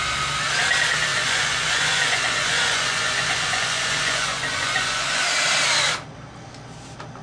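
Electric drill spinning a stirring rod in a carboy of wine, a steady motor whir over churning liquid, degassing the wine and mixing in the clearing agent; it stops abruptly about six seconds in.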